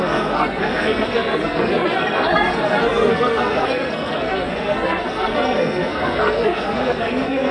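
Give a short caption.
A large crowd talking all at once: many voices overlapping in a dense, steady babble, with no single speaker standing out.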